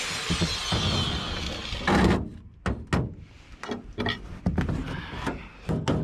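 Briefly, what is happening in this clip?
Corded angle grinder spinning up and grinding on the rivets of an aluminum boat's bench seat.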